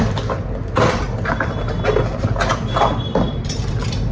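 A cardboard parcel being opened with a box cutter: two sharp knocks, at the start and about a second in, then lighter taps, scraping and rustling of cardboard as the flaps are pulled open and the packaged item is lifted out.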